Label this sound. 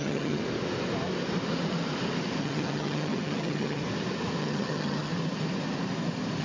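steam locomotive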